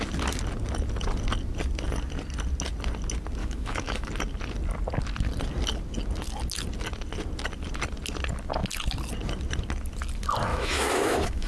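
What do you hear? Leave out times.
Close-miked biting and chewing of a squid burger, with soft crunches and wet mouth sounds.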